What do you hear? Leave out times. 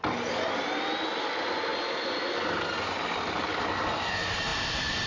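A few knocks and clanks as a steel bar is set against the saw.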